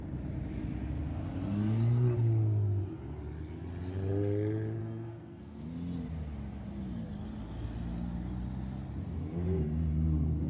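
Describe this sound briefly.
Several cars pulling away and accelerating past one after another, each engine note rising as it revs and falling as it shifts gear or passes.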